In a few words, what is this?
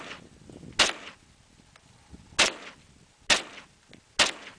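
rifle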